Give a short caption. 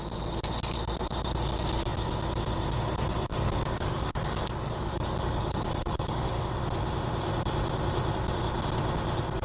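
Caterpillar 3406 diesel of a Peterbilt truck running steadily as the truck drives along, a continuous low drone.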